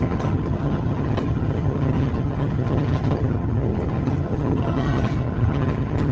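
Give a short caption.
Small steam locomotive running with its passenger carriages, wheels clattering on the rails.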